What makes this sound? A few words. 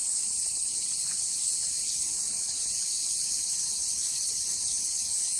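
cicadas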